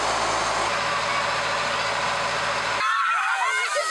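Fire-engine pump running with a steady low drone under the loud hiss of a foam jet spraying from an air-foam nozzle. It cuts off abruptly about three seconds in, giving way to children's high-pitched voices.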